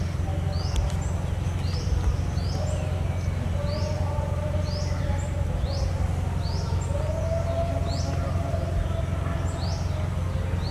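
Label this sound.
bird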